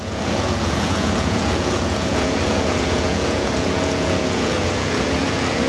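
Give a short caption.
Stock V-twin pulling tractor engine running hard at high, steady revs under load.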